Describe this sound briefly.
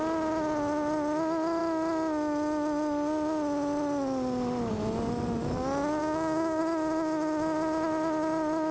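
FPV quadcopter's brushless motors and propellers whining, the pitch wavering up and down with the throttle.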